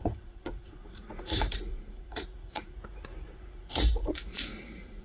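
Sharp, scattered clicks and taps of small plastic model-kit parts and hobby tools being handled, two of them louder snaps about a second and a half and four seconds in, over a faint steady hum.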